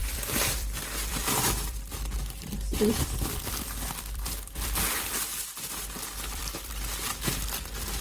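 Plastic packaging film crinkling and rustling in irregular bursts as a silicone mould is unwrapped by hand.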